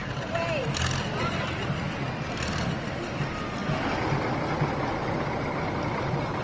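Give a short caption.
Several small step-through motor scooters running at a slow parade pace, with voices around them.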